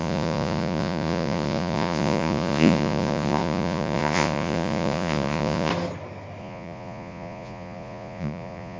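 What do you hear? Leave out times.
Desktop printer printing a page.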